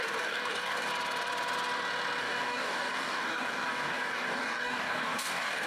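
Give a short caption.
Tractor engine running steadily while its front loader lifts a pallet into a trailer.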